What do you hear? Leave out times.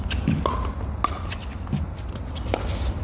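Pickleball rally: about five sharp pops of solid paddles striking a plastic pickleball, irregularly spaced, each with a short hollow ring. A steady low rumble runs underneath.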